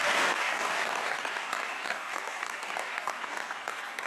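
Audience applauding, loudest at the start and thinning out to scattered claps toward the end.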